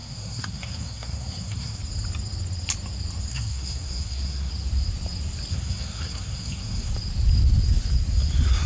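Insects in the grass chirring steadily, a continuous high-pitched trill with a fast pulse. There is a single sharp click about two and a half seconds in, and a low rumble builds near the end.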